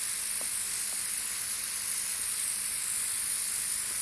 Shap, Penrith, UK - Rain on power lines
rain causing power lines to discharge. Zoom H2n.
3 January 2022, 15:40